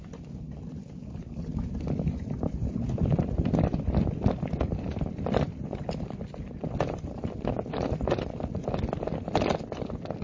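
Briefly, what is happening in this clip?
Wind buffeting the microphone and the rumble of moving fast over a dirt trail, with many irregular knocks and rattles. The noise swells and eases in waves.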